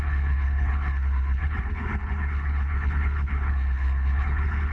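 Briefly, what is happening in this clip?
Suzuki King Quad 750 ATV's single-cylinder four-stroke engine running steadily under load through deep snow, its pitch rising and falling slightly, over a constant low rumble.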